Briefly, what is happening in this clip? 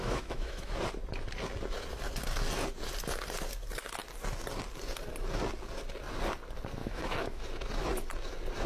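Close-miked biting and chewing of a crisp layered cake of refrozen shaved ice: a dense, continuous run of sharp crunches and crackles as the ice breaks between the teeth.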